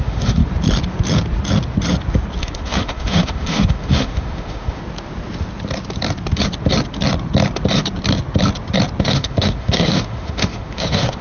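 Knife blade scraping and shaving a piece of wood into tinder, with quick repeated strokes that stop about a second before the end.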